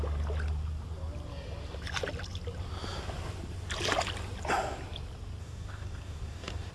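Soft water splashes and sloshing as a landing net is worked through shallow water around a tired hooked mullet, with a few short splashes standing out about halfway through. A low steady rumble runs underneath.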